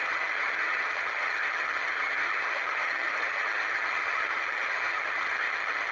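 Sound-fitted N gauge Dapol Class 56 model locomotive standing with its DCC sound decoder running, giving a steady, unpitched engine sound through its two small speakers, thin in the bass, with no change in speed or notch.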